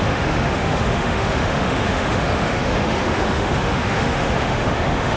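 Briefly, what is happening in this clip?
Steady, unbroken rushing of water, with wind on the microphone.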